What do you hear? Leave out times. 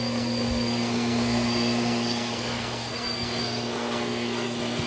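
Bissell upright vacuum cleaner running steadily over carpet.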